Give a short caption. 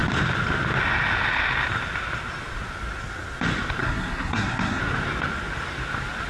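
Aerial fireworks shells bursting overhead: about ten sharp bangs at uneven intervals, several coming in quick runs.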